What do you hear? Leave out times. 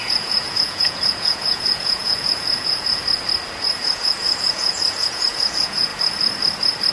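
Cricket singing steadily in the background.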